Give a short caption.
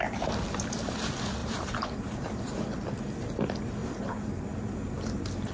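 Old golden retriever chewing and licking.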